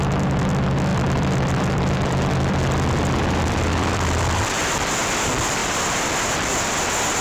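Fuel altered drag cars' nitro-burning engines running very loud and distorted. A steady low engine note about four and a half seconds in breaks up into a harsher, rougher blast.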